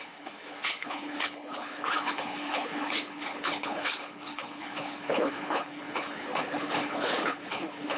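Hand hammer tapping a steel cleaver blade forged from leaf spring against a round steel stake anvil: quick, irregular metallic taps, about three a second, with a steady low hum underneath.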